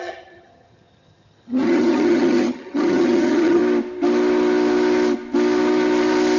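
Steam whistles of Denver & Rio Grande Western narrow-gauge locomotives. #484's whistle gives two short toots, each sliding up in pitch. After a soft hiss, #487's rare whistle sounds four longer steady blasts, lower and sounding several notes at once like a chord.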